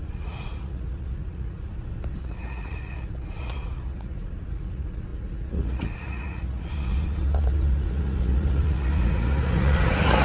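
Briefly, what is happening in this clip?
Car cabin sound heard from inside.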